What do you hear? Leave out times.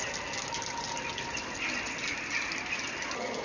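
Water trickling inside a large cave: a steady rush dotted with many small ticks.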